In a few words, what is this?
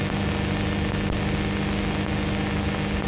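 mains hum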